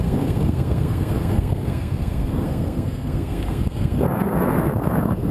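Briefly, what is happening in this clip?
Wind buffeting a GoPro's microphone on a moving mountain bike, over steady low rumble from the tyres and bike on the dirt singletrack.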